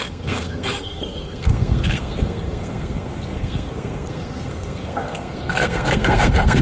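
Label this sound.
vegetable grating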